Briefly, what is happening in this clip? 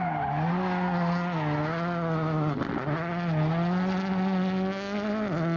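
Rally car engine running hard, its pitch rising and falling over and over as the revs climb and drop through gear changes and lifts.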